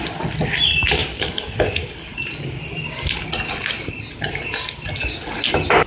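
Spoon stirring a thick semolina-and-flour batter in a glass bowl: irregular short wet stirring sounds with light clicks of the spoon against the glass, and two sharper knocks about five and a half seconds in.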